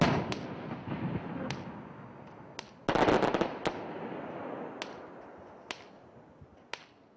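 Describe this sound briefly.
Multi-shot aerial fireworks (a 'brocade crown to green dahlia' item) firing a run of shells: sharp bursting reports.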